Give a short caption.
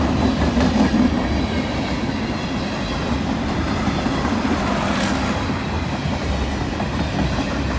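Freight cars of a long manifest train rolling past close by: a steady rumble of wheels on rail, swelling and easing slowly in loudness.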